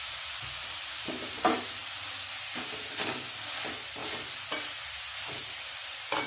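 Grated pumpkin sizzling steadily in an aluminium pan as it cooks down in its own juice. A wooden spatula stirs it, scraping and knocking against the pan several times.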